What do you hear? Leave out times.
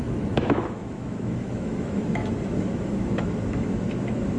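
A steady low mechanical hum with a few light metallic clinks of needle-nose pliers working at a small engine's fuel line and carburetor.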